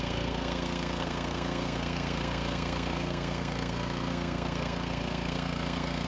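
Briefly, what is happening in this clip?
Gas-powered two-stage snowblower engine running steadily under load while its auger and chute throw deep fresh snow.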